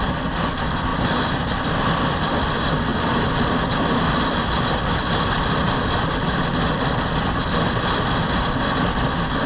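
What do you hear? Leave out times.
Steady wind rush buffeting the microphone while riding an electric scooter at speed, with faint steady high tones from the scooter's motor under it.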